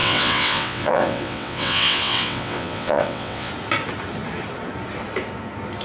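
Hand peeler scraping the skin off a wax gourd in rasping strokes, with sharp knocks about one and three seconds in and fainter ones after.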